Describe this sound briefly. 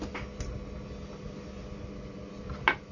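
Light clicks and taps of wires and small hand tools being handled on a wooden workbench, over a steady electrical hum.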